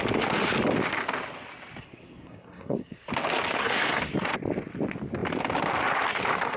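Mountain bike tyres crunching and rattling over loose rock and gravel on a descent, in a few bursts with a short quiet spell and a single knock about halfway through.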